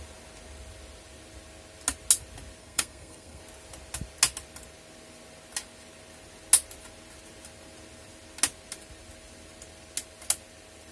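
Plastic snap clips of a laptop palm rest clicking free one at a time as its edge is pried up with a plastic pick: about ten sharp clicks at uneven intervals. Under them runs the steady hum of a room fan.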